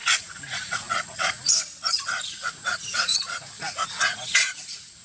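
Long-tailed macaques giving a rapid series of short, sharp calls, about two to four a second, with a faint steady high tone in the background.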